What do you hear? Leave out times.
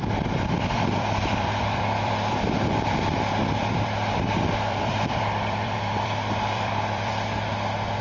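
Combine harvester working through a crop of oilseed rape: its engine and threshing machinery run as a loud, steady drone with a strong low hum.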